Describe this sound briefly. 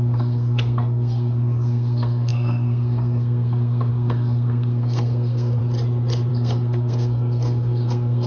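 Scattered light metallic clicks and scrapes of hand tools and metal parts as a scooter's front shock is worked on and the tool is turned, over a steady low hum.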